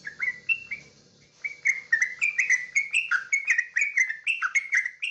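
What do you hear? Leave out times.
Yellow-vented bulbul (trucukan) singing a long, rapid chattering 'goklikan' run of quick bubbling notes.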